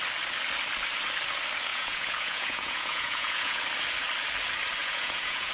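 Fish frying in oil: a steady, even sizzle.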